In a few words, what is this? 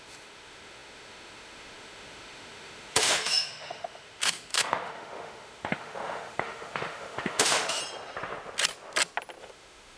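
rifle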